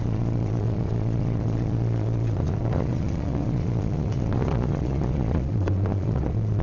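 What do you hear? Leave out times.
Engine of an open-sided off-road tour vehicle running steadily as it drives over a sandy desert track.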